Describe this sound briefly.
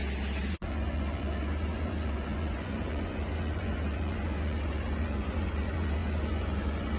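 Heavy machinery's diesel engine running steadily with a deep hum.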